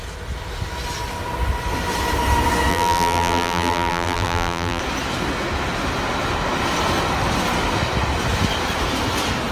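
Freight train passing close by, hauled by a BB 26000-class electric locomotive. A steady high tone sounds for the first few seconds as the locomotive goes by, then fades, leaving the steady rumble of the container and tank wagons rolling past on the rails.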